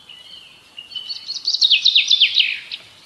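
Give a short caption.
A songbird singing.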